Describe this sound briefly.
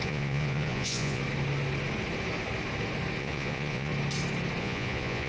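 Steady low drone of a standing diesel passenger train's engine idling, with a few brief sharp clicks or hisses in between.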